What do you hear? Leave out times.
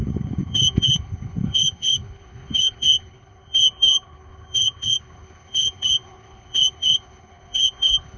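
DJI Spark's remote controller beeping steadily in return-to-home mode.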